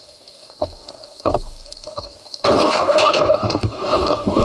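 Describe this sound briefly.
Underwater ambience over a rocky reef, a faint steady crackling hiss heard through the camera housing.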